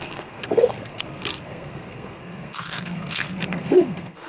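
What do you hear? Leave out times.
Fresh fruit being bitten and chewed, a run of wet crunches and munching.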